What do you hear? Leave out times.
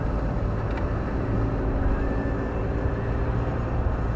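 Steady road and engine noise of a car driving, heard from inside the cabin.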